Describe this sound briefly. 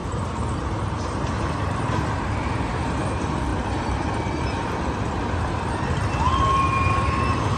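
Steady low rumble of heavy construction machinery, the diesel engines of an excavator and a bulldozer running across the site.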